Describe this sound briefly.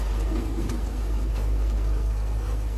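Steady rain during a thunderstorm.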